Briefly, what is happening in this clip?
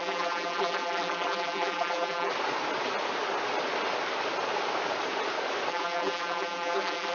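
Pontiac Trans Am V8 fading away as the car drives off.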